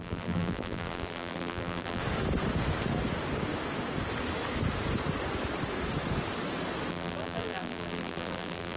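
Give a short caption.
Sea surf washing and breaking over rocks, a steady rushing noise.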